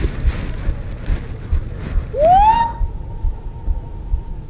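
Wind buffeting a head-mounted camera's microphone on an exposed rock slab, with rustling for the first few seconds. About two seconds in, a high note slides up and is held steady for about two seconds.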